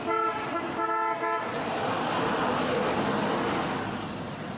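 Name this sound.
vehicle horn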